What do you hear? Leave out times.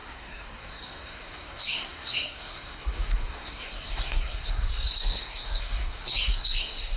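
Songbirds chirping and trilling in quick repeated phrases in woodland.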